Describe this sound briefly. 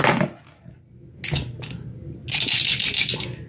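Plastic airsoft BBs rattling and clicking against an orange plastic pill bottle and the sink as the partly thawed clump is worked loose.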